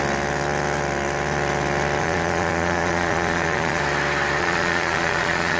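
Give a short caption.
Sky 2.5 HP two-stroke outboard motor running steadily while its propeller turns, with a loud noise from the drive that the owner blames on a rusty drive shaft and, he guesses, rusty bearings.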